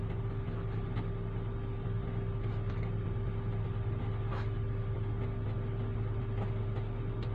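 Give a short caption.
A steady low machine hum holding a constant pitch, with a few faint clicks scattered through it.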